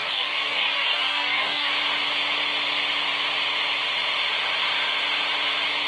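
Steady radio hiss with a constant low hum tone from a Motorola M-120 VHF FM mobile radio while the repeater link stays keyed up carrying only noise. Net control takes this for a problem coming from the west.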